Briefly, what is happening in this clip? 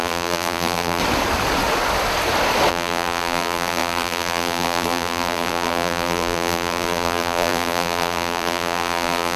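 Sea waves washing and foaming over shoreline rocks.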